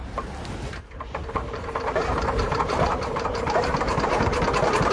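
Small diesel engine, belted to a chaff cutter, starting up: a rapid, even knocking begins about one and a half seconds in and grows faster and louder.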